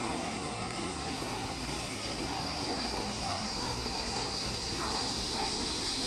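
N700S Shinkansen train running slowly into the platform and braking to a stop, a steady rolling rumble. A thin high squeal joins about halfway through.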